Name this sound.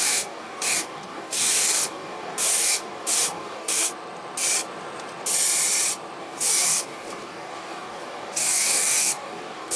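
spray can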